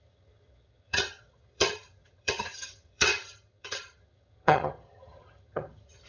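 Metal slotted serving spoon clinking and scraping against a glass baking dish while spreading penne: about seven sharp knocks and short scrapes, starting nearly one and a half seconds in.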